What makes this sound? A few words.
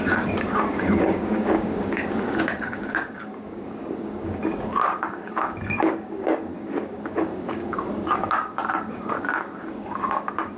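clay crunching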